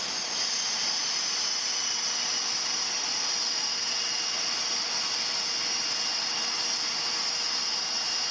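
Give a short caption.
A turbine engine running steadily.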